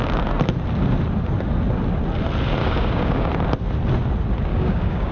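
Aerial fireworks booming in a continuous low rumble, with a couple of sharper pops.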